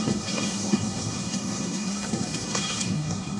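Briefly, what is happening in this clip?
Chicken and onion-tomato masala sizzling in a metal pot while being stirred, the sauce's water cooking off until it is dry. Small clicks of the spoon in the pot over a steady low hum.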